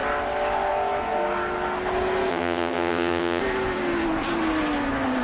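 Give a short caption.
The engines of several sports racing cars at full throttle, their notes climbing and dropping as they change gear and overlapping as the pack approaches.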